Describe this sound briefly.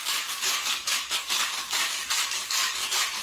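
Hand salt and pepper grinders being twisted.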